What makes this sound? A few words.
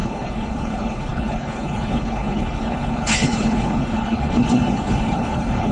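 train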